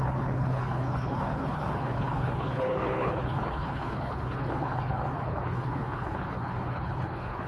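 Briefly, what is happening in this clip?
Heavy trucks pulling flatbed and lowboy trailers slowly past close by.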